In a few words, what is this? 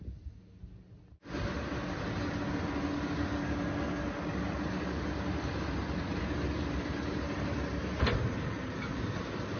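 round baler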